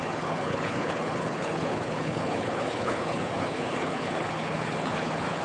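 Steady low machine hum under a constant rushing outdoor noise, with a couple of faint clicks.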